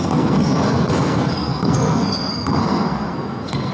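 A basketball being dribbled on a hardwood gym floor, with several short high squeaks of sneakers on the court, echoing in a large hall.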